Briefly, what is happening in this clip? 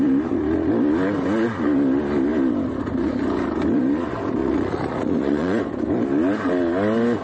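Motorcycle engine running under way, its revs rising and falling again and again.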